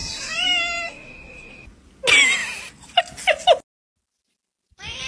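Domestic cat meowing: one longer meow, then three short quick meows in a row, and another meow near the end.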